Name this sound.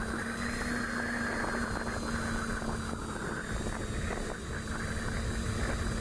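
quadcopter drone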